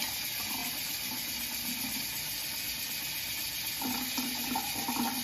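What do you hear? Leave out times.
Tap water running into a bathroom sink, steady, its tone changing in stretches as the flow is broken up.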